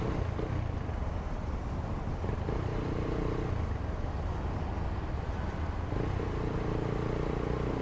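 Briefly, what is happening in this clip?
Sport motorcycle's engine running under way, its pitch rising and falling with throttle and gear changes, over a steady rush of wind and road noise.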